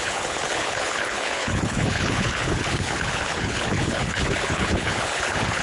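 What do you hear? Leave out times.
Dog sled gliding over a snowy trail behind a running husky team: a steady hiss of the runners on snow.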